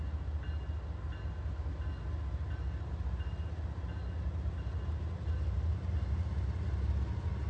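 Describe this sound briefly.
GE diesel-electric freight locomotives, an ES44C4 and two Dash 9-44CW units, passing close by. Their engines make a loud, deep, pulsing drone that holds steady throughout.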